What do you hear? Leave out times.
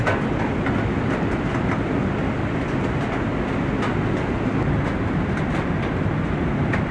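A steady, even rushing noise with scattered faint clicks.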